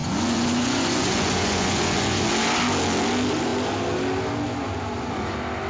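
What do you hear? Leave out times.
Oldsmobile drag car's engine running at the starting line.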